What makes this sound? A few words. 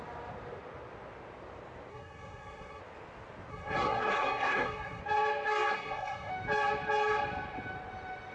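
air horn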